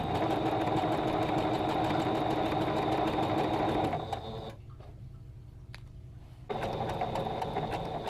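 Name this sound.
sewing machine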